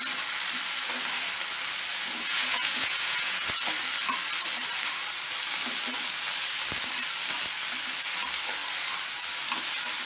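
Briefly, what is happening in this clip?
Chopped tomatoes and sliced onions sizzling in oil in a frying pan, stirred with a metal spatula: a steady frying hiss.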